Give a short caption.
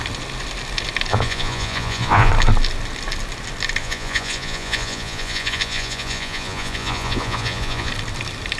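Underwater ambience heard through an action camera's waterproof housing: a steady crackle of fine clicks.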